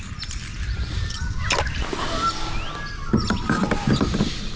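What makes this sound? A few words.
birds, kayak knocks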